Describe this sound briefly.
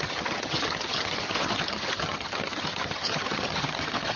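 Steady rain falling: an even hiss made of many small drop hits, with no let-up.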